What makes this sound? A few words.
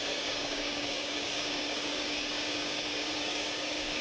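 hand mixer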